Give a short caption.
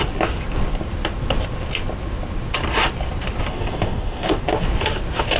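Sheets of adhesive foam underlay with peel-off plastic backing being handled and flexed by hand: a scatter of irregular crinkles and sharp clicks.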